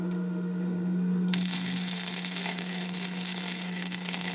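Gasless flux-core semi-automatic MIG welder (EENOUR MIG120L, 100 V) laying a full weld on a bicycle front fork. Over a steady low hum, the arc strikes about one and a half seconds in and then crackles steadily.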